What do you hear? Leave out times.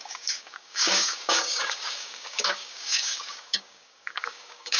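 Metal cookware and utensils being handled: a run of sharp clinks, knocks and scrapes in clusters, some with a short ringing note.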